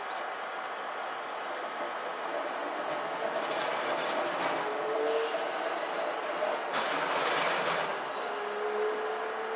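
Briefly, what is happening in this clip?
ED90 Abt rack electric locomotive humming steadily.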